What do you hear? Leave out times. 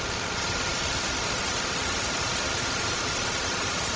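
A single pure sine-wave test tone at 11388 Hz, very high-pitched and held perfectly steady, played to test speakers or to shake water and dust out of them.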